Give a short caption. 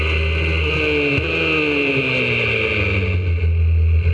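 Onboard sound of a YCF 125cc four-stroke single-cylinder pit bike engine at racing speed.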